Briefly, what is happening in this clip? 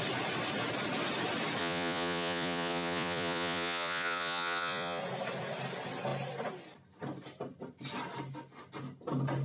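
Handheld circular saw cutting through laminated chipboard.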